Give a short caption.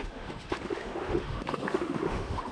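Oars rowing a small inflatable pontoon boat: the blades dip and pull through lake water with repeated irregular splashes, and water slaps against the tubes.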